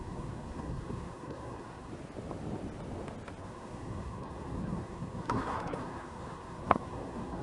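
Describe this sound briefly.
Wind buffeting the microphone in uneven gusts.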